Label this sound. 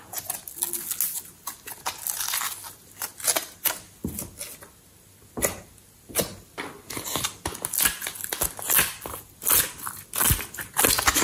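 slime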